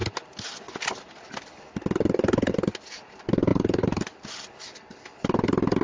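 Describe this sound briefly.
Stiff stencil brush pouncing paint through a stencil onto a wooden sign.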